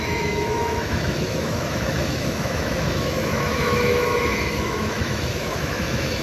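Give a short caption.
A train passing over a level crossing.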